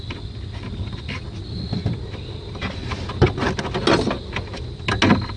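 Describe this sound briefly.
Ratchet wrench clicking as a nut is tightened onto a stud on a truck's engine-bay fuse block. A few scattered clicks come first.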